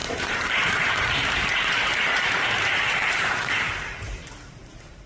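Audience applauding. The clapping swells, then dies away after about four seconds.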